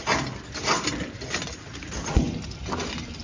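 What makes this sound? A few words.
charcoal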